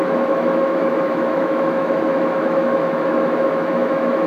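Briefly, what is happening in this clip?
Steady machine hum with a constant mid-pitched tone over an even rushing noise, like an appliance or fan motor running.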